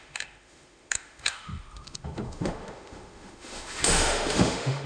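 Indoor handling and door noises: several sharp clicks and knocks, a short steady beep about two seconds in, then a louder rustling rush from about four seconds in.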